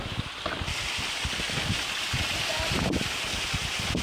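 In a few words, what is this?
footsteps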